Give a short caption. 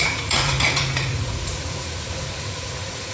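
A spoon clicking and clinking against a granite-coated frying pan as spice powder is tipped in.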